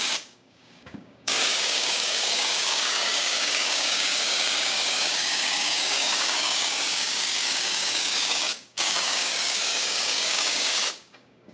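Spray-foam insulation hissing out of a can through a foam gun while the trigger is held. It stops for about a second near the start, very briefly past the middle, and again near the end.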